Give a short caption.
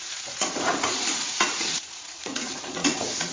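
Prawns sizzling in hot oil in a steel kadai while a metal spatula scrapes them out of the pan, with repeated scrapes and clinks of the spatula against the steel.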